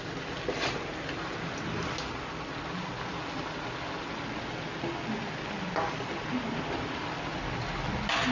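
Wooden spatula stirring in a large aluminium wok, with light scrapes and clicks against the metal over a steady hiss. Near the end come two loud clattering knocks on the wok as straw mushrooms go in.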